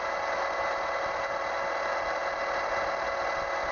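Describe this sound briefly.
Metal lathe running with a steady whine while a part spins in its chuck.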